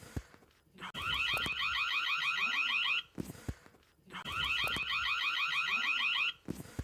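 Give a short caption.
Indoor electric doorbell ringing over and over.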